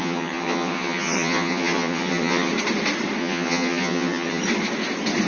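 Rotating carousel platform of toy ride-on cars running: a steady mechanical rumble with scattered clicks and rattles.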